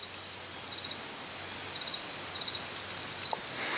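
Insects chirping outdoors: a steady high-pitched trill with pulsing groups of chirps over a faint hiss, and one brief short tone about three and a half seconds in.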